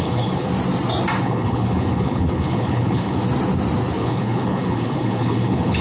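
Steady low mechanical hum and rumble, with a few light clicks and taps of hands eating from metal plates.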